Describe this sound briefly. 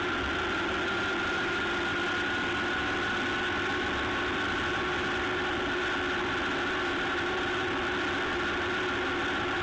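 Honda Gold Wing motorcycle cruising at a steady speed, heard from a camera on its fairing. A constant loud drone of engine, tyres and wind rush carries a steady whine that hardly changes in pitch.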